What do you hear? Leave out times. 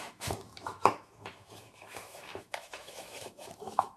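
Unpacking a cardboard tube by hand: packaging rustling, with irregular light knocks and clicks as the cable, pouch and mod are taken out.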